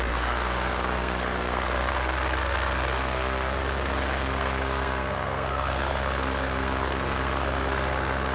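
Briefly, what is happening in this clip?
Paramotor engine and propeller running loud and steady behind the pilot in flight.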